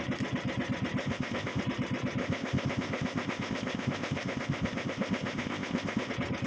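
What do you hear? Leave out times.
Engine of a motorized bangka (outrigger boat) running steadily under way, with a fast, even putter that does not change.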